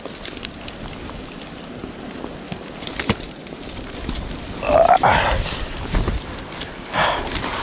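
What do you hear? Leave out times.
Hands rummaging through grass and dry stems at a creek's edge, a low rustle with small crackles and snaps.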